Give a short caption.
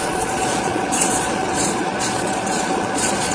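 Cormorant CR600 electric coffee roaster's fan running with a steady whine, cooling freshly dropped beans. Over it comes an uneven rustle and scrape of the roasted beans being stirred with a wooden spoon in the steel bowl.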